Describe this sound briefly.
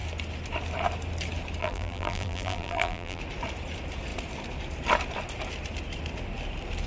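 Dogs eating dry kibble from food bowls: irregular crunching and clicking of kibble and teeth against the bowls.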